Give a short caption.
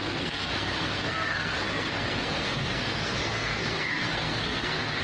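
Steady outdoor background noise with faint scattered chirps.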